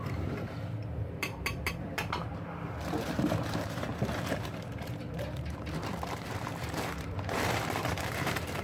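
A few sharp plastic clicks, then a clear plastic bag crinkling continuously as hands handle and unwrap a spinning reel packed inside it. The crinkling grows louder from about seven and a half seconds in.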